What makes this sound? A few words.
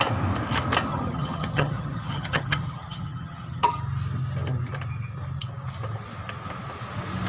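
ratchet wrench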